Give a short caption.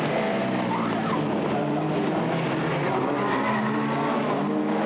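Several folk-race cars racing, their engines running hard with pitches rising and falling as they rev through the corners, and tyres skidding.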